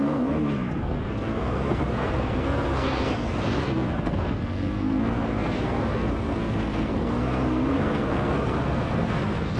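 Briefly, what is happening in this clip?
Kawasaki KX250F motocross bike's single-cylinder four-stroke engine being ridden hard, its pitch rising and falling over and over as the throttle is opened and chopped.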